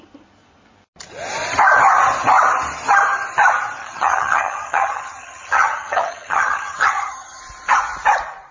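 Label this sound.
dog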